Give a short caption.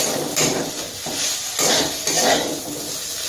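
Steel ladle scraping and clinking against a steel kadai as fried vegetables are stirred, in irregular strokes, over a faint sizzle from the still-hot pan.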